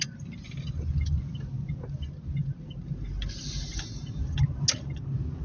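Low engine and road rumble heard inside an Opel Meriva's cabin while driving slowly, with scattered sharp clicks and rattles at uneven intervals and a brief hiss a little past the middle.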